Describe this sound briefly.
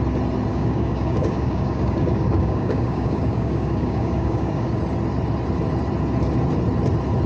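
Steady engine and tyre noise of a moving vehicle heard from inside its cabin, a constant low drone with a faint hum rising and falling in strength.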